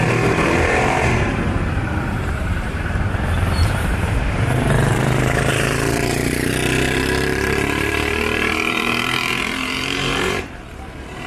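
Street traffic: motor vehicle engines passing close, with engine pitch gliding up and down as they go by. The noise drops suddenly near the end.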